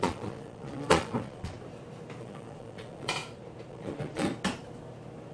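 Scattered knocks and clicks as the plastic lid of an Oster bread maker is opened and the metal bread pan inside is handled, the loudest knock about half a second in.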